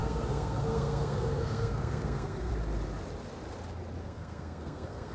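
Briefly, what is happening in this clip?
Warmed-up outboard boat motor running in reverse at low throttle, backing the boat off its trailer.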